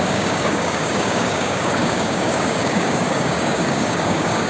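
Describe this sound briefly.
A rocky stream running over boulders and small cascades.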